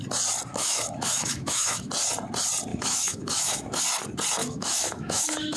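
Emery paper rubbed by hand back and forth over the wall of a plastic water tank, a steady rasping scrub of about three strokes a second. It is sanding off the sun-softened, powdery top layer around a crack so that waterproofing tape will grip.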